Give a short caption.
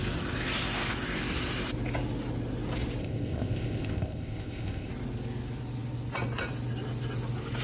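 Slices of French toast sizzling in butter in a frying pan, with a couple of sharp clinks of a utensil against the pan.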